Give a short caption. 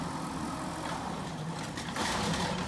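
Amrep automated side-loader garbage truck driving off.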